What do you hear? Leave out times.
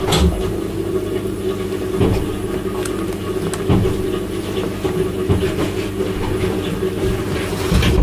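Kittens play-fighting on newspaper in a cardboard box: faint scratching and rustling of paws and claws on the paper, with a few soft taps, over a faint steady hum.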